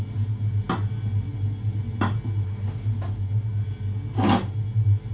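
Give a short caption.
Tableware being set down on a counter.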